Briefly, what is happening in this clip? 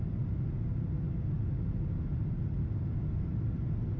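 Steady low rumble inside the cabin of a Boeing 777-200ER, with a few faint steady tones above it.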